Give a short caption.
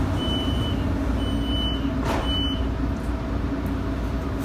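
Rubber-tyred automated people-mover train (Bombardier Innovia APM 300) pulling away from a station and running along its concrete guideway, heard from the front cab: a steady rolling noise with a motor hum.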